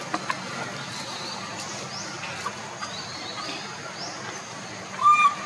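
Birds chirping with short rising notes, and near the end a brief, loud, high-pitched call in two quick bursts.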